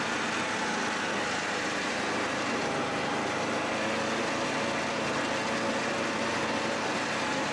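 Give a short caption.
Snowmobile engine running loud and steady while under way, its pitch rising and falling slightly with the throttle.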